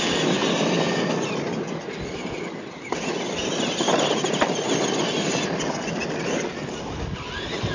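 Two R/C monster trucks racing on a dirt track: a motor whine that rises and falls over the rush of tyres on dirt and gravel, with a sharp knock about three seconds in and another about a second and a half later as the trucks go over the ramps.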